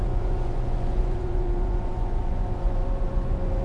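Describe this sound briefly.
Voith Water Tractor tugboat's diesel engines running steadily, a deep rumble with several steady humming tones over it.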